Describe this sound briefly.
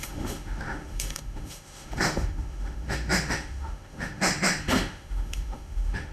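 A small Maltese-poodle cross dog gives short, excited barks in quick bursts, about seven in all.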